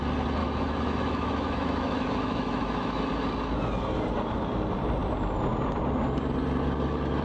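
Cummins N14 diesel engine of an International Eagle semi truck running steadily on the road, its drone mixed with road and tyre noise; the engine note changes around the middle.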